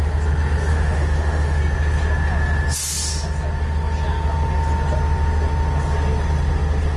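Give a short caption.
SNCF X 2200-series diesel railcar running steadily, its engine giving a loud low hum with two held higher tones.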